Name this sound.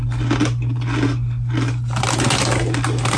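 snack bag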